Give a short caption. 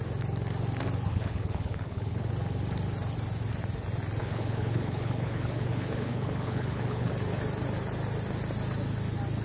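Heavy monsoon rain and rushing floodwater: a loud, steady rushing noise with a deep rumble underneath.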